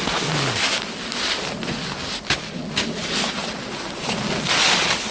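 Gloved hands scooping and packing snow against the edge of a tarp to weigh it down: a series of irregular snow scrapes and crunches, the loudest about four and a half seconds in.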